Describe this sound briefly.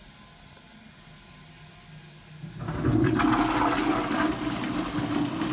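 1980s Armitage Shanks toilet with a Crees flush, flushing.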